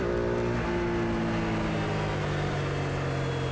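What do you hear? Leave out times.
A 1999 Suzuki SV650S's V-twin engine pulling hard through the gears.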